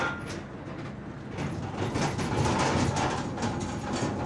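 Road and wind noise in the back of a moving van driving with its rear doors open, with frequent rattles and knocks throughout.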